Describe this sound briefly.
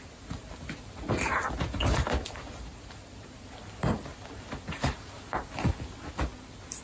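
Scattered sharp taps and soft thumps with bursts of rustling as a Bengal cat bats at a wand (fishing-rod) toy on a bed's mattress and covers.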